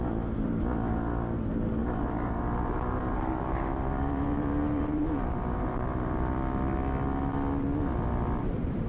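Motorcycle engine under way, its pitch climbing steadily as the bike accelerates, then dropping sharply twice, about five and a half and eight seconds in, as at upshifts.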